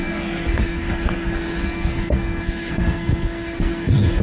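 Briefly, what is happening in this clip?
Steady hum of a lit forge, with irregular knocks, bumps and rustling close to the microphone scattered through it.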